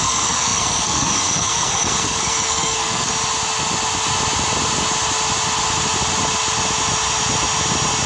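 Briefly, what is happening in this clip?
CNC router spindle running at high speed while a small two-flute up-cut end mill takes a shallow cut in a thin steel strip: a steady high whine over a grainy rasp from the cut.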